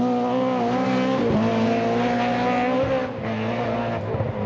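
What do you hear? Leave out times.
BMW E30 M3 Group A rally cars' S14 2.3-litre four-cylinder engines at full throttle, the revs rising and falling sharply again and again through gear changes and lifts as each car passes. Some tyre squeal and skidding mixes in.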